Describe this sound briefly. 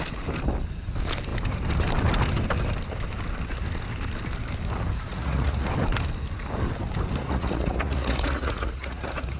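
Wind buffeting the camera microphone over the rumble of a Commencal Meta V4 mountain bike descending a rough dirt trail at speed, with frequent short knocks and rattles from the bike as it goes over bumps.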